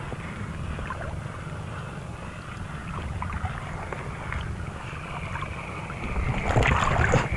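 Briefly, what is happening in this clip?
Steady low wind rumble on the microphone and shallow water lapping.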